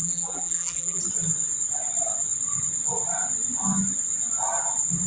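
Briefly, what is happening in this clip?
A cricket trilling steadily at a high pitch.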